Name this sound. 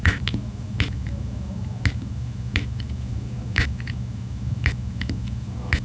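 diamond painting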